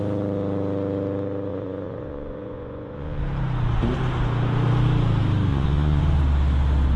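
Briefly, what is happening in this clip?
Subaru WRX's turbocharged EJ20 flat-four driving by with its Xforce Varex exhaust valve fully open.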